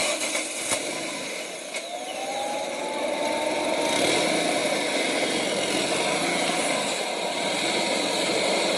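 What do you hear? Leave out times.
DC Avanti sports car's engine running in city street traffic.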